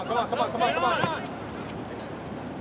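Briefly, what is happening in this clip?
Players shouting across a soccer field.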